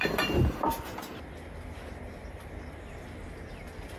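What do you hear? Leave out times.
Tableware on a wooden table: a dull knock.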